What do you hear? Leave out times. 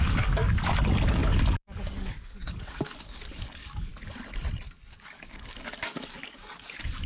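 Water splashing and trickling as large metal basins are rinsed and scrubbed by hand, with a few light knocks of the metal.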